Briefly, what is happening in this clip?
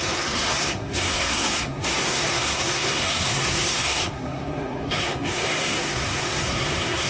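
Aerosol silicone lubricant spray hissing through a straw nozzle onto an airsoft piston head's O-ring.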